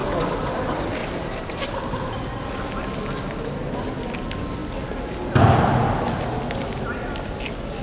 Humboldt-Forum, Schloßplatz, Berlin, Deutschland - room ambience, broom ballet rehearsing
members of the Besenballett (broom ballet), a sound performance project by artist katrinem, rehearsing in the hallway, entrance ambience before opening
(Sony PCM D50, Primo EM272)